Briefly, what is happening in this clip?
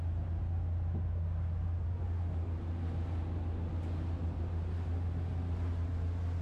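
Boat engine running steadily under way, a low drone, with the rush of wind and water alongside.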